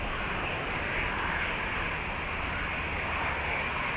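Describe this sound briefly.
Airbus A330-300 with Rolls-Royce Trent 700 turbofans at takeoff thrust, rotating and lifting off.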